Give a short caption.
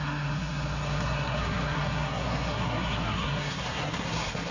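Scag Tiger Cat zero-turn mower's engine running steadily as the mower drives along the driveway, pushing a front-mounted blade through the gravel.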